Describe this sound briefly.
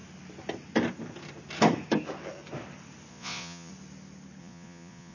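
Bonnet of a Proton Satria Neo being opened: a run of clicks and clunks from the latch and lid.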